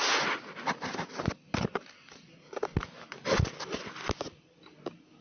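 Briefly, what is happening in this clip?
Handling noise from the recording device being picked up and moved.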